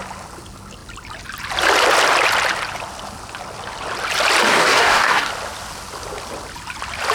Soundscapes > Nature
The recorder was on a mini tripod right next to where the waves/wash were landing. This beach is opposite the port of Southampton, so there is a constant low rumble in the background from all the goings on over there. Zoom H5 Studio, on board XY mics, deadcat.